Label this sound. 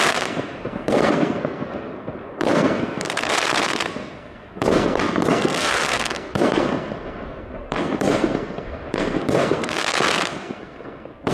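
firework cake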